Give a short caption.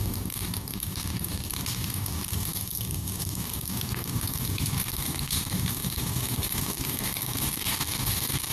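Brush pile of freshly cut green leafy branches burning in tall flames, crackling with many sharp snaps and pops over a steady hiss.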